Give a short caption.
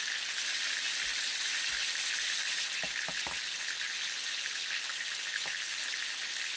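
Chicken drumsticks frying on a hot steel disc pan.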